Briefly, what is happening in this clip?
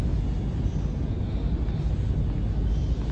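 Steady low rumble of background noise in an underground metro station hall, even throughout, with no voices or sirens.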